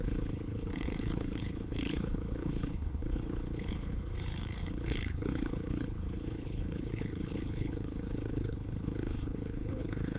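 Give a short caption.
Suzuki sport quad's single-cylinder four-stroke engine running under throttle while riding, heard from the rider's helmet.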